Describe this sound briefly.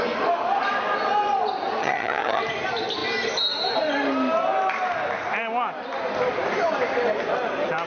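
Basketball dribbled on a hardwood gym floor over steady crowd chatter in a large gym.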